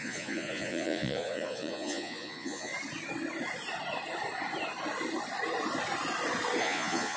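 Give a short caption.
Urban road traffic around a roundabout.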